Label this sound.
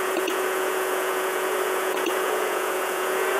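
computer mouse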